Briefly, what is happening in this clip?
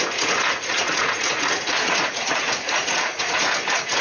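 Small geared electric motor turning a crank and linkage rod that drives a cart axle, giving a continuous run of ratcheting clicks and mechanical clatter.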